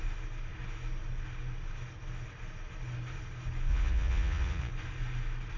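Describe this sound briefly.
Vehicle engine running steadily while riding along a road, with wind buffeting the microphone as a low, fluctuating rumble.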